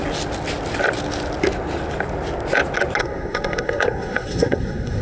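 Small sharp metallic clicks and taps from a hand screwdriver working a screw in a steel corner bracket on a wooden board: one about half a second in, a quick run of three around the middle, and another sharp one a second later.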